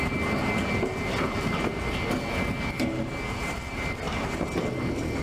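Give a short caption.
Escalator running: a steady mechanical rumble with a thin, steady high-pitched whine over it.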